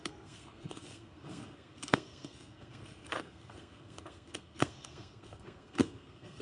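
Broiler chickens pecking at and tearing green grass: irregular sharp taps of beaks on the fodder and ground, with rustling of the grass between pecks.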